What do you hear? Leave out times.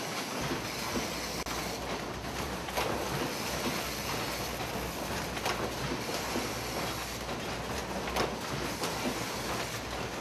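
Automatic disposable-needle assembly machine running.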